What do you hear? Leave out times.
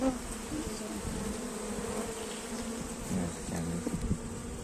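Many honeybees buzzing together in a steady drone, with several hums shifting slightly in pitch as bees fly about the open colony.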